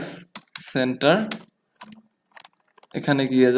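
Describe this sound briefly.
Computer keyboard typing: scattered sharp keystrokes in the pauses between stretches of a man's speech.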